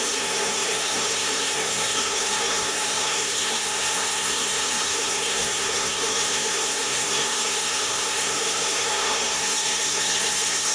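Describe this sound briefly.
Shen Ko SKG 230S multiple-spindle vertical slicer running under load, its saw blades ripping a wooden board lengthwise into thin slats. It makes a loud, steady rush of sawing noise with a constant hum-like tone that does not let up.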